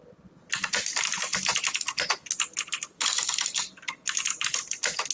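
Typing on a computer keyboard: fast runs of keystrokes starting about half a second in, broken by two short pauses.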